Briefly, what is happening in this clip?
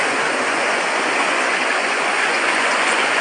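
Shallow river rushing steadily over rocks and boulders, a continuous even wash of running water.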